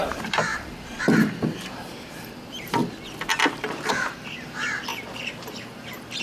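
Scattered knocks and clicks of a heavy armored window panel being handled and seated against the hull of an armored truck, the loudest knock about a second in and a quick double click a little later.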